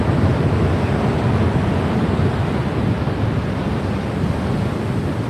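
Ocean surf breaking on a sandy beach: a steady, even wash of noise, with wind rumbling on the microphone.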